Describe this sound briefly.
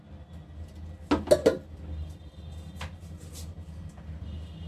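Steel dishes and kitchen utensils clattering.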